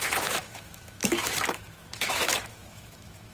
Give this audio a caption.
Sound effects > Natural elements and explosions
Walking in water
Splish sploosh water sound :D